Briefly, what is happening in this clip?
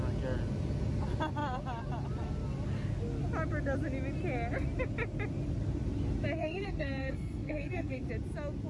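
Turbofan airliner heard from inside the cabin during takeoff and climb: a steady, deep engine and airflow roar, with indistinct voices over it at times.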